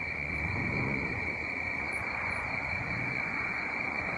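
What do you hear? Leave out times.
Crickets trilling in a steady night chorus.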